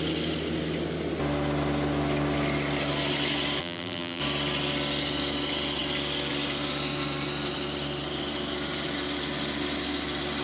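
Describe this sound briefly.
John Deere 1025R compact tractor's three-cylinder diesel running steadily under load as it drives across the lawn with a three-point spreader mounted.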